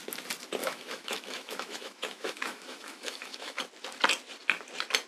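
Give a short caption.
Close-miked eating sounds from biting and chewing cream-filled waffles: dense crunching and crackling, with two short pauses.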